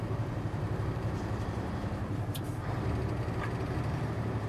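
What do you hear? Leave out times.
Ford LTL9000 semi truck's diesel engine running under load, heard from inside the cab as a steady drone.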